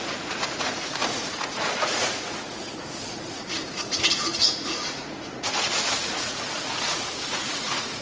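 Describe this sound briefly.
Steady rushing hiss with rustling as dry red pepper powder and white powder are poured from plastic sacks into a stainless steel mixing trough.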